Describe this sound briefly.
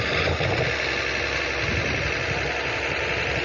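An engine idling steadily.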